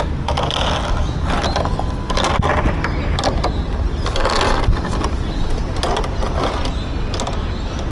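Scattered metal clicks and rattles of a ropes-course safety lanyard and its clip hardware on the steel cable as the climber moves around a tree platform. There is a sharp knock about two and a half seconds in and a smaller one near five seconds, over a steady low rumble.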